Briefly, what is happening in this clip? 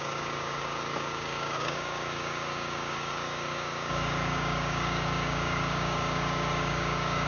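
Small gas engine of a hydraulic log splitter running steadily, with a few sharp knocks of wood.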